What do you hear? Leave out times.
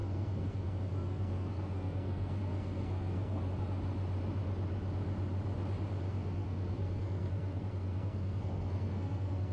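Steady drone of a single-engine light aircraft's piston engine and propeller, heard inside the cockpit as the plane rolls along the runway after landing.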